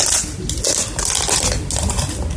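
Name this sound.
plastic packet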